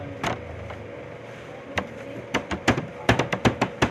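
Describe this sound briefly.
Irregular sharp knocks and slaps of dough balls being worked and rounded by hand against a work table, coming in quick clusters, over a steady hum.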